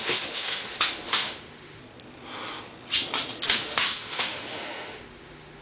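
Two bulldogs moving about and snuffling at a door: a series of short scratchy clicks and rustles in two spells, with a lull around one and a half to two and a half seconds in.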